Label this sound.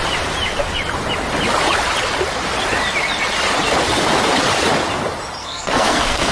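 water ambience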